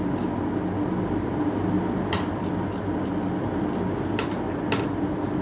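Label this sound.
screwdriver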